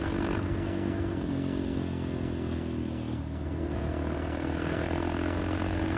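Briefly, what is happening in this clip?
Motorcycle engines running on a street ride, the nearest one loud. Its revs climb in long swells and fall back several times, with sharp drops as the throttle comes off.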